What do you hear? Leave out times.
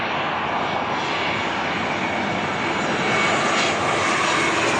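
Airbus A321-200 twin-turbofan jetliner on landing approach, passing close overhead.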